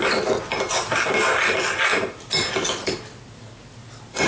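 A metal spoon stirring and scraping against a ceramic bowl as an oily salad dressing is mixed, with irregular clinks. It stops for about a second, then clinks once more near the end.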